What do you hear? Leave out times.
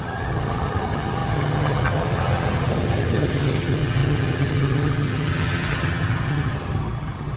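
DeLorean DMC-12's V6 engine running as the car drives off, its low hum shifting in pitch a few times.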